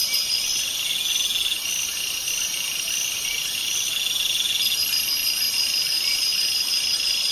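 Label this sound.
insects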